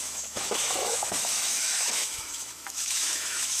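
Footsteps through dry leaf litter and twigs, irregular light rustles and snaps, with handling noise from a handheld camera.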